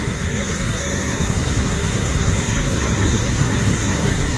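Wind buffeting the microphone: a loud, steady, fluttering rumble, with a fainter even hiss above it.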